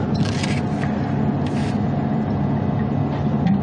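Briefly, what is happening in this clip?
Steady hum of the International Space Station's cabin fans and air-handling equipment.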